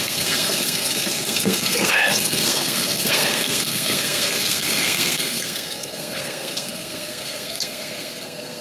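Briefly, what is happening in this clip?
Wood fire crackling and snapping in a Seek Outside titanium tent stove, with small pine sticks being fed in through the open door.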